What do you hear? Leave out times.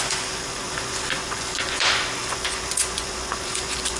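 A few small, sharp clicks and crinkles of hands handling a plastic-backed strip of glue dots and a small paper rose, spaced irregularly, over a faint steady hum.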